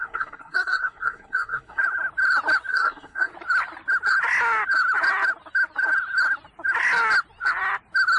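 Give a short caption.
A 3D-printed pintail duck whistle call being blown in a quick run of short, high whistle notes at one pitch, with several louder warbling trills mixed in.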